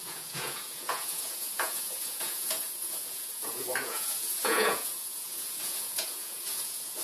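Chopped onion frying in hot oil and butter in a wok: a steady sizzle, with scrapes and taps of a spatula stirring against the pan, the loudest about four and a half seconds in.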